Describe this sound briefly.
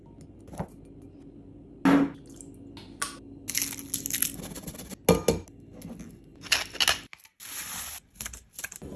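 A string of separate kitchen sounds with no speech: water sloshing and dripping as chicken feet are washed by hand in a glass bowl, clinks of glass and dishes, and short noisy bursts of cooking.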